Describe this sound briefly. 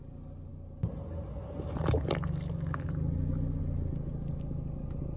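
Car engine running at low speed as the car creeps forward.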